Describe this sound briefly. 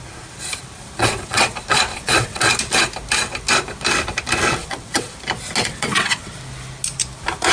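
Hex key turning socket-head cap screws into an aluminium bracket.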